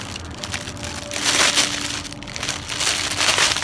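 Rustling and crinkling as a distressed baseball cap is handled and brought out, loudest about one and a half seconds in, with more rustling near the end.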